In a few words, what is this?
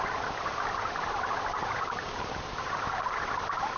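footsteps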